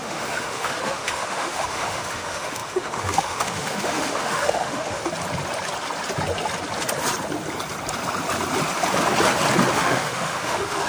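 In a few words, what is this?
sea waves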